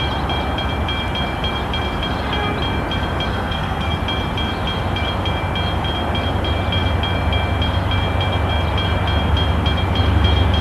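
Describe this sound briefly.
A locomotive-hauled passenger train approaches and passes close by. Its rumble builds steadily.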